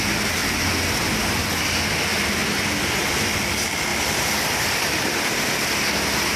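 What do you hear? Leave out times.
Steady stream of passing road traffic on wet asphalt: motorcycle, car and truck engines rumbling, with tyres hissing on the wet road surface.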